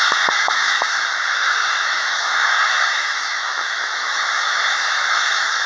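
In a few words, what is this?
jet engine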